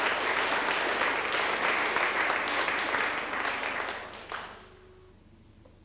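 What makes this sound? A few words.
applause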